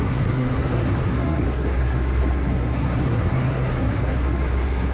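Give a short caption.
Piston engine and propeller of a single-engine light aircraft droning steadily, heard from inside the cabin on approach to landing.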